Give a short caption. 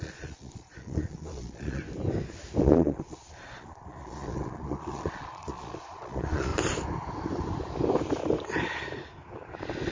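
A German Shepherd dog panting close by, in short repeated breaths, with wind rumbling on the microphone now and then.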